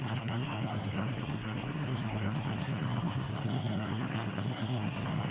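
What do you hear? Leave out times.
1983 Honda Gold Wing's flat-four engine idling loud and steady.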